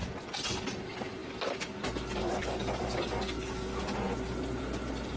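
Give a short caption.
Flood coolant spraying and splashing inside a Tormach 440 CNC mill's enclosure during aluminium milling, with a faint steady tone under the hiss.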